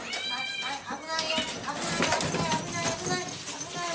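Several cats meowing for food as the bowls are brought to them, with one loud, arching meow about half a second in and shorter calls after it.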